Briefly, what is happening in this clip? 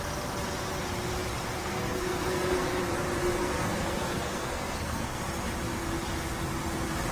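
DJI Mavic 2 Pro quadcopter hovering: its propellers make a steady drone with two tones that waver slightly in pitch, over a rough low rumble.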